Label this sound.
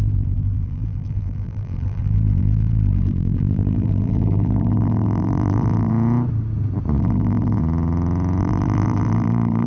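car engine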